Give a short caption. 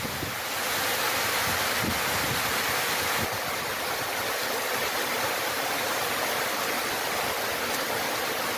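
Heavy downpour: a steady hiss of pouring rain.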